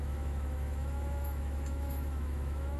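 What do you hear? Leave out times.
Truck-mounted crane's engine running steadily under a constant low drone, with a wavering multi-tone whine that rises and falls gently as the crane is worked to take up its chain slings.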